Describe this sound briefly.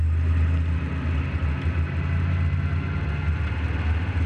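Modified race car's engine at racing speed, heard close up from an onboard camera.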